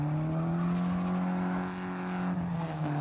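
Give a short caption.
A competition car's engine revving up and dropping back again and again as it is driven hard through a slalom course, with tyre squeal in the turns.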